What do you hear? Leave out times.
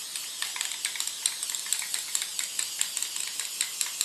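Krylon aerosol spray paint can spraying continuously, a steady hiss.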